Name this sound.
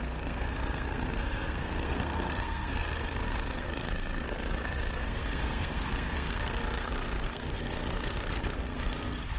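motorcycle engine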